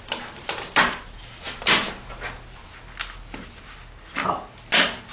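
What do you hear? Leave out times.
Plastic conduit pipe being fitted into its ceiling mounting clips: irregular sharp clicks, knocks and short scrapes of plastic on plastic as the pipe is handled and pressed into place.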